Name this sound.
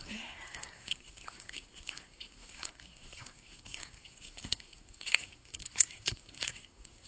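lotion massage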